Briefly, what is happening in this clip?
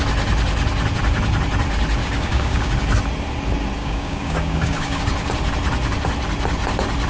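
Wooden edge slicker rubbed back and forth along the edge of a leather wallet, burnishing it: a faint, dry scraping with a few light ticks.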